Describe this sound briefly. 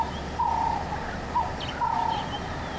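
Burchell's coucal giving its bubbling call: long runs of evenly repeated, hollow hooting notes.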